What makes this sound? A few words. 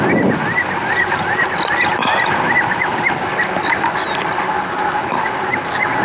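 ringed plover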